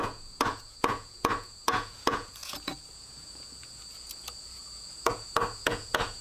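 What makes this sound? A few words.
tool strikes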